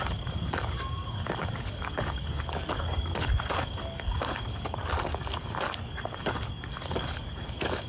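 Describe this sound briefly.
Footsteps on a dry dirt trail, a steady run of uneven steps at a walking pace as people climb a hill. A faint steady high-pitched tone runs underneath.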